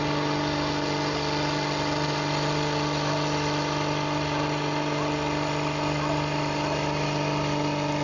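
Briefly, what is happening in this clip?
Case IH MX150 tractor's six-cylinder diesel running hard and steady under full load, pulling a weight-transfer sled.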